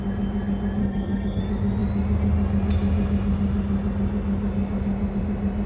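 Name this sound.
diesel locomotive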